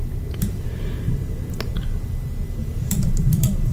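Clicks of a computer mouse and keyboard: a few single clicks, then a quick cluster of them near the end, over a low steady hum.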